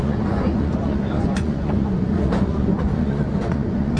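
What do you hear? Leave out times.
Cabin noise of a Boeing 737-800 taxiing: a steady hum from its CFM56 jet engines at taxi power, with frequent small clicks and rattles from the cabin as the wheels roll over the taxiway.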